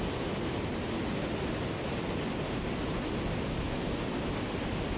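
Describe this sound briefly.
Fast stream water rushing over rocks and rapids, a steady, unbroken rush.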